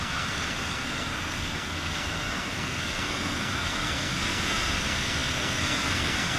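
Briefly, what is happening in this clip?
Small jump plane's engine and propeller droning steadily inside the cabin.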